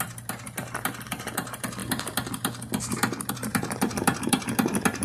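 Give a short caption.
Modified Wilesco D11 live steam engine running, a rapid, even stream of light mechanical ticks from the engine and its reduction gearing driving a model pump jack, over a steady low hum.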